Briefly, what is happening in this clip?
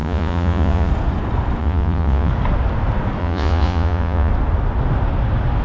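Steady low rumble of wind noise and city street traffic heard from a moving bicycle, with a few brief clicks and hisses.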